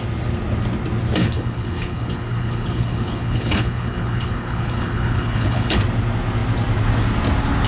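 Fillet knife cutting a flounder on a plastic cutting board, with three sharp knocks about two seconds apart, the first the loudest, over a steady low hum.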